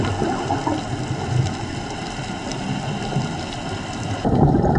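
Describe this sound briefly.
Underwater scuba breathing through a regulator.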